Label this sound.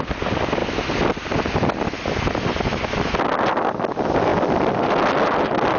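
wind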